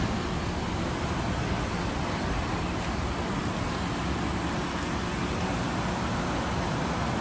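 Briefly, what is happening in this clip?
Steady low rumble of outdoor road traffic and vehicle noise, with no distinct events.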